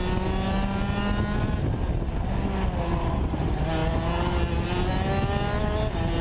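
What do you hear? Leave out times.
Rotax Max DD2 125 cc two-stroke kart engine at racing speed, heard on board. Its note climbs in long rising glides and drops back as the kart slows for corners, several times over.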